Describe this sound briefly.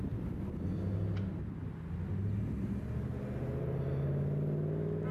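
Pierce Arrow XT fire engine's diesel engine running and revving up.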